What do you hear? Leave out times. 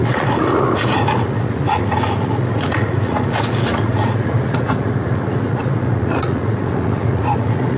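Stiff paper cutout doll figures being handled on a folded-paper toy bathtub: scattered light clicks and scrapes of card against card at irregular times, over a steady low hum.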